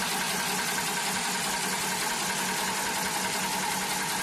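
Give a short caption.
Automatic jewelry chain laser welding machine running.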